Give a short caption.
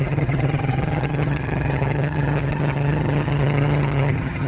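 The rider's own motorcycle engine running steadily at an even cruising speed, with a steady rushing noise underneath.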